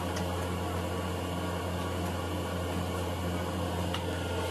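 Steady drone of a cupola furnace's air blower, a constant low hum under a rushing noise, while the furnace is tapped for molten iron. A few faint clicks sound near the end.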